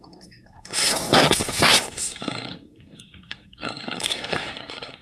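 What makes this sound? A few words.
plastic sheet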